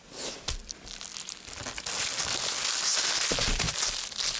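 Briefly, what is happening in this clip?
Close-up sandwich-making sounds in short cuts.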